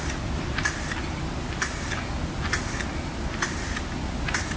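Aerosol can of automotive touch-up paint fitted with a trigger spray handle, sprayed in six short hissing bursts about a second apart, over a low steady background rumble.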